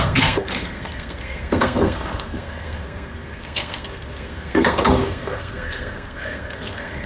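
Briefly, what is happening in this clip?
Cooked lentils poured from a metal pot into a large aluminium pot of thin white sauce: wet splashing and plopping.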